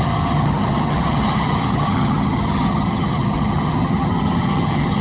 workum, hylperdijk: canal bank - the city, the country & me: excavator unloads a sand barge
excavator unloads a sand barge
the city, the country & me: june 22, 2015
22 June 2015, 13:27